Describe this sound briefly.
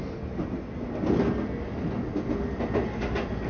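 Toei 5500-series electric commuter train running, heard from inside the car.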